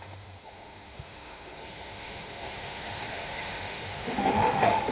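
Chopped vegetables sizzling in hot oil in a kadhai. The hiss builds steadily and is loudest just before the end.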